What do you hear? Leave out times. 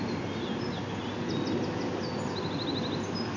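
Case IH Puma 150 tractor running steadily under load, pulling a New Holland BR7050 round baler as it picks up a hay windrow.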